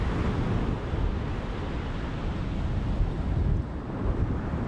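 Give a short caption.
Surf washing up a pebble beach.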